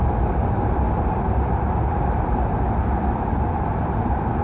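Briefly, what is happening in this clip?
H5 series Shinkansen train running through the Seikan Tunnel, heard from on board: a steady, even running noise that does not change over the whole stretch.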